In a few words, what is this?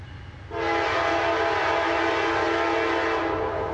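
freight train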